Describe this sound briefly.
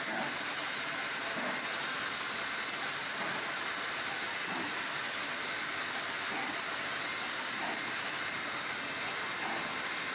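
Point-to-point CNC drilling and milling machine working a wooden panel: the router spindle and its dust extraction running with a steady hiss.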